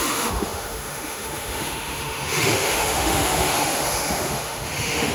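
Small surf breaking and washing up a sandy beach, with wind on the microphone. The wash swells louder for a couple of seconds about halfway through, then eases off.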